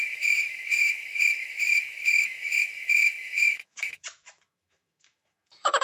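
A steady, high-pitched cricket-like chirping trill, pulsing about twice a second, that stops about three and a half seconds in and is followed by a few light clicks. Near the end a loud, rapid run of pitched blips starts, falling in pitch.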